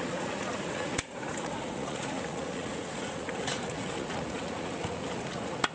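Steady hiss of a gas burner heating a large aluminium cooking pot, with two sharp clicks, one about a second in and one near the end.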